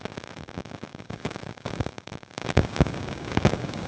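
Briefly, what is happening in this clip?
A dozen or so sharp, scattered clicks and taps over a faint steady hiss.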